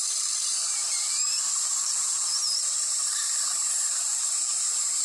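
Dental saliva ejector sucking steadily, a high hiss with a few faint warbling gurgles around the middle as it draws saliva from the mouth.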